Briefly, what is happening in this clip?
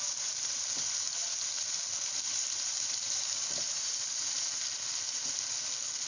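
Chicken pieces, sliced onions and potato cubes sizzling in hot oil in a metal karahi, with a wooden spatula scraping and knocking against the pan as they are stirred.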